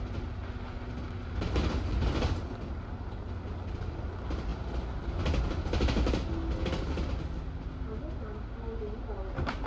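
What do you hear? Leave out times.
Interior of an Alexander Dennis Enviro400 double-decker bus on the move.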